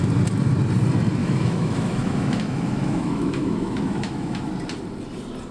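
Freezer running with a steady low hum that fades over the last couple of seconds, with a few faint light clicks from the plastic ice cream tub being handled.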